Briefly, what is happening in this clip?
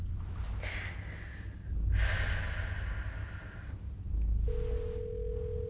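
Smartphone sounding for an incoming call.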